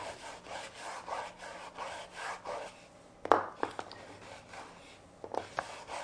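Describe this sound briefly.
White oil pastel stick rubbed and scratched across sketchbook paper in irregular strokes.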